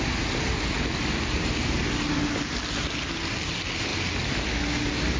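Steady rushing street noise in the rain: falling rain mixed with passing traffic, strong in the low end.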